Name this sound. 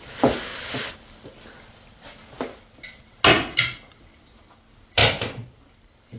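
light fixture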